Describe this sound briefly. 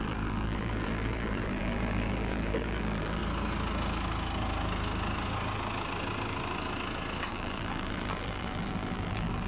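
Valtra farm tractor's diesel engine running steadily under load as it pulls a trailed cultivator through the soil. A broad rushing noise runs along with the engine, and the engine's pitch shifts a few times as it passes by.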